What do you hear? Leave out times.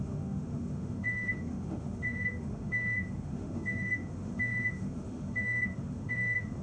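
Otis elevator car rising with a steady low hum.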